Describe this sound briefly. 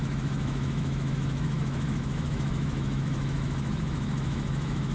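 Light helicopter in flight heard from inside the cabin: the engine and main rotor make a loud, steady drone with a strong low hum that holds one pitch.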